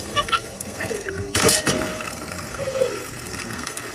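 Water splashing in a kitchen sink as dishes are handled in a stainless steel bowl of soapy water, with one loud metallic clank about one and a half seconds in.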